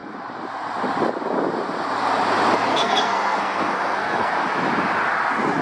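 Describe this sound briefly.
Mercedes-Benz flatbed recovery lorry driving past at road speed.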